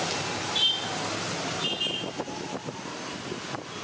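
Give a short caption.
Road traffic running steadily.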